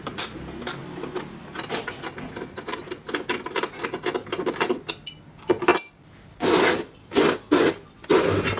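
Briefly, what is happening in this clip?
Ratchet wrench clicking in short runs as it turns nuts on an old bench grinder's sheet-metal base, with the clinks of steel tools and parts being handled.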